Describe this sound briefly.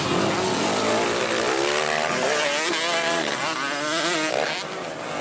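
Grasstrack race motorcycles running hard, engine pitch climbing and falling in quick waves as the throttle is opened and closed.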